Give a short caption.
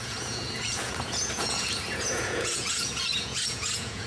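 Birds chirping and calling in the background, with light clicks and rustles as a resistivity cable's connector is clipped onto a steel electrode stake.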